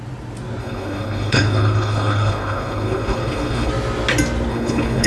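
Metal fork clinking against a ceramic plate: a sharp clink about a second in, then two more near the end, over a low steady background hum.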